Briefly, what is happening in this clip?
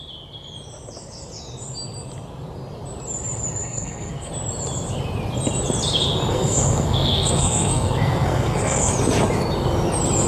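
Many birds chirping and calling, with a few fast trills, over a steady background hiss.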